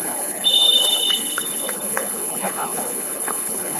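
A referee's whistle blown once, a single steady high tone held for just over a second starting about half a second in, over players' voices calling on the pitch.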